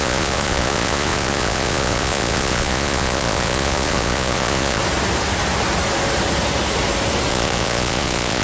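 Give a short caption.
Steady rush of wind and aircraft engine noise in the cabin of a transport aircraft in flight, its paratroop door open, with a faint steady hum.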